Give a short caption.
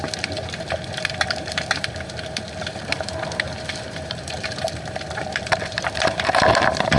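Underwater ambience: a constant crackle of scattered sharp clicks over a faint steady hum.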